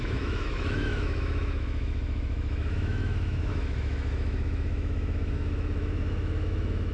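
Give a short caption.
KTM 1290 Super Adventure R's V-twin engine running steadily at low road speed, heard from the rider's position.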